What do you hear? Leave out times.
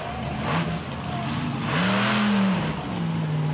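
Monster truck engine revving hard again and again, its pitch climbing and dropping in a series of short blips and longer pulls.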